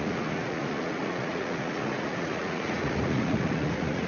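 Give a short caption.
Heavy rain pouring down steadily in a severe thunderstorm.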